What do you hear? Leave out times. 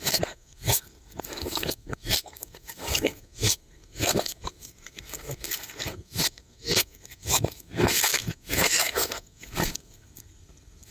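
Glossy slime being squeezed, stretched and pressed by hand in a glass dish: irregular sticky clicks, pops and crackles in clusters, with a few short pauses.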